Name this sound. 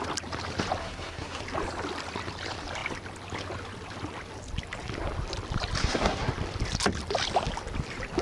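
kayak paddling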